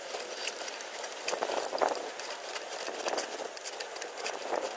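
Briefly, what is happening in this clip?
Ratchet wrench clicking in short, irregular strokes as the tight alternator mounting bolt is worked loose, with light metal clinks from the socket and tools.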